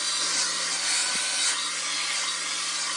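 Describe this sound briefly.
Handheld hair dryer blowing steadily.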